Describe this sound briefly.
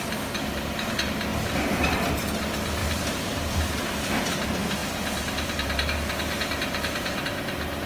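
Gas torch flame burning steadily, with a low rumble under an even rush of noise, as it heats a bronze sculpture for a hot patina.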